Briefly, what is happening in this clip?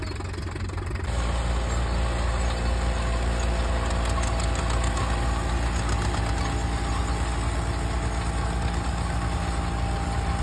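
Antique crawler tractor engines running under load while pulling plows. First an early canopied crawler's engine runs with a rapid, even beat.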